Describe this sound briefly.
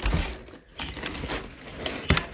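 Crumpled kraft packing paper rustling and crinkling as rubber bicycle tyres are handled inside a cardboard box.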